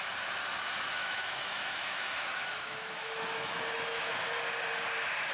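Jet engines of an Airbus A330-243 running: a steady, loud rushing roar. A humming tone joins in about halfway through, as the sound grows slightly louder.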